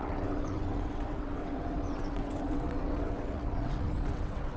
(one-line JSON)
{"title": "Lubiatowo, sandy path towards the beach - helicopter", "date": "2015-08-16 16:16:00", "description": "a small, simple helicopter hovering over the beach. basically a few pipes, a seat, an engine and rotors. no cabin. looked as if someone build it on their own in their garage. but very cool sounding. sunbathers coming back from the beach.", "latitude": "54.81", "longitude": "17.83", "altitude": "12", "timezone": "Europe/Warsaw"}